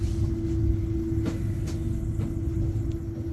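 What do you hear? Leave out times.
Steady low rumble of a moving aerial cable car cabin.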